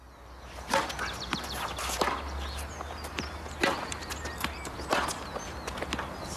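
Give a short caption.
Tennis rally.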